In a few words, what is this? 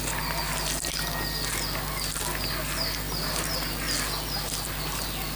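bird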